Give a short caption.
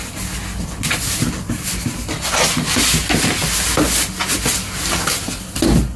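A cotton T-shirt rustling and a cardboard box creaking and bumping on a tabletop as the shirt is tugged and smoothed down over the box.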